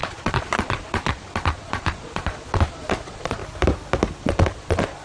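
A fast run of sharp paper clicks and crinkles, about five a second, from hands handling a stiff printed paper letter.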